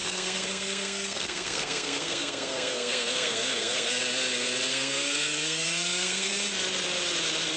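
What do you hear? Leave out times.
Rotax DD2 kart's 125cc two-stroke engine at racing speed, heard from the driver's seat.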